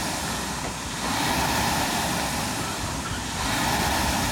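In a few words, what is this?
rowing machine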